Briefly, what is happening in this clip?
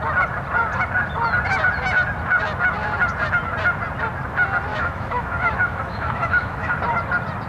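A flock of birds calling without let-up, many short calls overlapping one another, over a steady low rumble.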